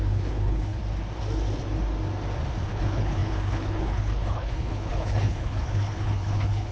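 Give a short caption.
Twin outboard motors running steadily under way, a constant low drone mixed with wind and water rushing past the hull.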